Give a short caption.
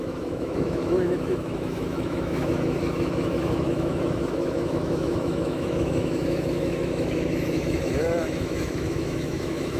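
Small petrol engine of a concrete curb-extruding machine running steadily under load as the machine lays curb, with voices in the background.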